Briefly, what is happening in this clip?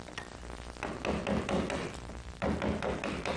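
Wooden carver's mallet tapping a 35 mm No. 5 gouge through white pine to rough out a relief carving.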